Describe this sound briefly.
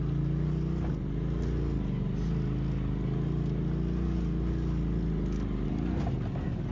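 Side-by-side UTV engine running steadily at low revs while crawling over rocks, its pitch rising and falling a little with the throttle.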